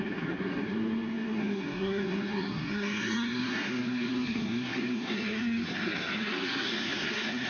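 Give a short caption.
Super stock pulling tractor's turbocharged engine running at full power as it hauls the sled down the track.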